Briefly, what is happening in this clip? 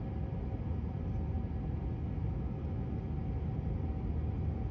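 Steady cabin noise of a jet airliner climbing after takeoff: a deep rumble of the turbofan engines and rushing air, with a few faint steady whining tones above it, heard from a window seat over the wing.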